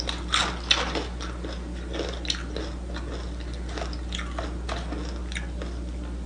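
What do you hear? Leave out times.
Tortilla chips being bitten and chewed close to the microphone.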